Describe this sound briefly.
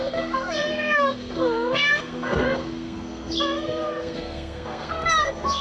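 Cats meowing over and over, a dozen or so short, high-pitched mews that bend up and down in pitch.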